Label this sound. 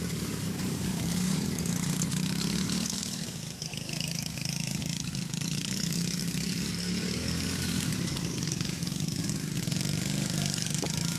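quad bike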